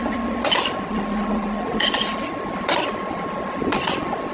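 Metal spoon clinking against a ceramic plate while scooping saba banana in coconut sauce: several sharp clinks, roughly a second apart, some doubled.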